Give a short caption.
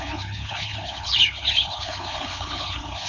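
Diesel tractor engine running steadily as it drives a rotary tiller through a flooded paddy field.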